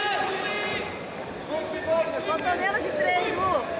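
Indistinct speech over the steady background noise of a busy hall, in two stretches: one about a second long at the start, and a longer one from just under two seconds in to near the end.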